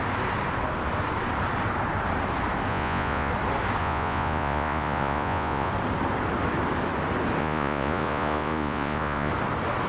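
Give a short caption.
Steady rushing jet aircraft engine noise, even and unbroken, with no rise or fall.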